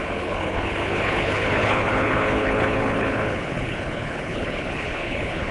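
Yamaha scooter's engine running while riding in traffic, over steady wind and road noise. The engine hum grows a little louder in the middle and fades out about three and a half seconds in.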